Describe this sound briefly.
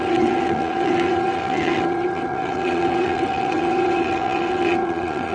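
Small benchtop metal lathe running steadily with an even motor and gear whine, the spinning chuck carrying a steel pin while a lathe tool cuts a shallow grease groove into it.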